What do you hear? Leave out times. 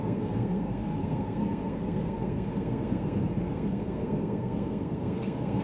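Running noise inside a Kawasaki–Nippon Sharyo C751B metro train car at speed: a steady rumble of wheels on rail with a faint whine held at one pitch.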